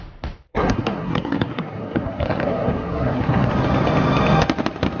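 Aerial fireworks bursting: after a brief fade and dip just under a second in, many sharp bangs and crackles come in quick succession.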